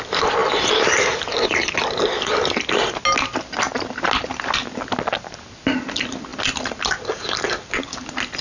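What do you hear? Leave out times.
Close-miked chewing of tteokbokki, soft, chewy rice cakes in thick sauce: wet mouth sounds and many small clicks, with a spoon now and then clicking against the glass bowl. Three louder moments stand out.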